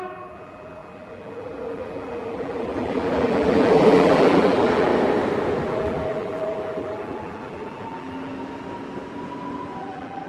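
A short horn blast, then a train passing: a rush of rail noise that swells to its loudest about three and a half to four and a half seconds in and slowly fades, with faint horn tones over it.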